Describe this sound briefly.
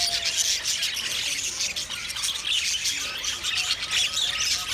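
A crowded flock of budgerigars chattering and chirping without a break, a dense busy warble.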